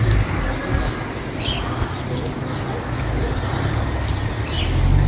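Short high bird chirps every few seconds over a low steady hum, which swells near the end.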